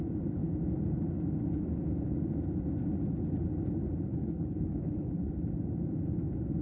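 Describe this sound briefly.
Steady low cabin drone of a passenger plane's engines and rushing airflow during the climb after takeoff, heard from inside the cabin.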